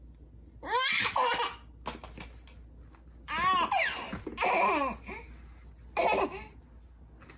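Nine-month-old baby laughing in four high-pitched bursts of giggles, separated by short pauses.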